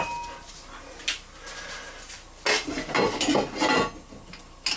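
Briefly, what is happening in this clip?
A series of light metallic clinks and knocks, about eight in all and some with a short ring, as the brass fittings of a small stationary steam engine and a small metal tool are handled.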